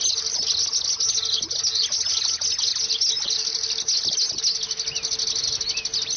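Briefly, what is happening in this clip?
A white-eye (pleci) singing a long run of rapid, high twittering trills, almost without pause.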